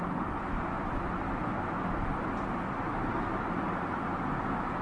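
Steady background noise, an unbroken hiss and low rumble with no speech.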